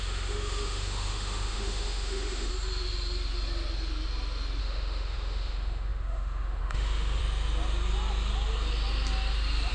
vianden, adventurepark, indian forest
Walking in the forest. Following a strange sound that is effected by people that glide downhill though the trees attached on steel ropes. Finally meeting a group of three horse riders that pass by. A generator noise in the distance.
Vianden, Abenteuerpark, Indian Forest
Spaziergang im Wald. Einem sonderbaren Geräusch folgend, das von Menschen verursacht wird, die an Stahlseilen abwärts durch die Bäume gleiten. Schließlich eine Begegnung mit drei Reitern. Das Gräusch eines Genrators in der Ferne.
Vianden, parc d'aventure, forêt indienne
Marche en forêt. À la suite d’un son étrange fait par des gens qui glissent en descendant à travers les arbres attachés à des cordes métalliques. Enfin, rencontre avec un groupe de trois cavaliers qui passent. Le bruit d’un générateur dans le lointain
Project - Klangraum Our - topographic field recordings, sound objects and social ambiences
Vianden, Luxembourg, 4 August 2011